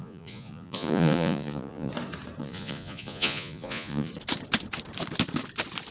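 Black plastic parcel wrapping being slit with a utility knife and pulled open: a burst of tearing about a second in, then a run of quick crinkling crackles.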